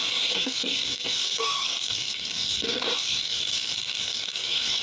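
Chopped red chilies and aromatics sizzling steadily in hot oil in a stainless steel honeycomb wok, stirred with a metal spatula that scrapes and knocks against the pan a few times.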